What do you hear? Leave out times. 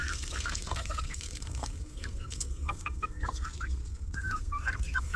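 Chickens clucking: many short calls overlapping and scattered throughout, over a steady low rumble.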